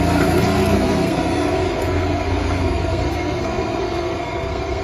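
A motor engine running steadily, its low hum slowly fading.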